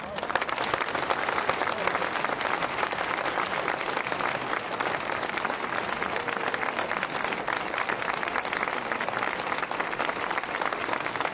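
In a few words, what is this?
applause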